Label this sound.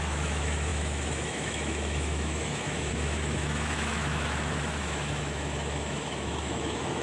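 diesel locomotive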